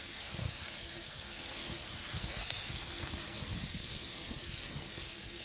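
Night field ambience: insects chirping in a faint, evenly repeating pattern, over low bumps and rustles.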